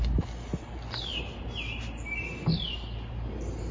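A songbird singing: clear whistled notes that slide downward, repeated about once a second, one drawn out into a short held whistle. Under it there is a faint low hum and a couple of light knocks.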